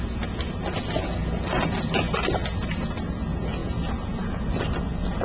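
A few light clicks and knocks from a cake tin being handled as a charlotte is unmoulded, the sharpest tap about one and a half seconds in with several more just after, over a low steady background hum.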